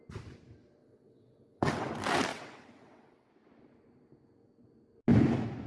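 Fireworks exploding overhead: a faint pop, then a loud bang about one and a half seconds in with a second burst half a second later, and another loud bang near the end. Each bang is followed by a rumbling echo that dies away.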